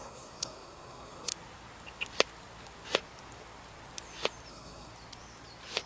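Knife slicing peeled potatoes over a plate, the blade tapping sharply on the plate as each slice comes off: about nine irregular clicks, loudest two and two and a half seconds in. A bird sings short high descending phrases in the background at the start and again near the end.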